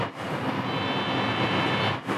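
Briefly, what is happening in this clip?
Rapid Marine Liner electric train running on the line, heard from just behind the driver's cab: a steady rumble of wheels and running gear.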